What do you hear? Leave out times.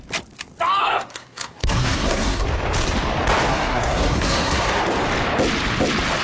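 Battle gunfire from a film soundtrack.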